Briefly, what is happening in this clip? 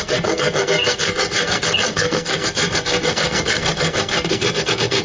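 Hand file scraping back and forth on the edge of an aluminium engine valve cover in quick, even strokes, rasping off filings.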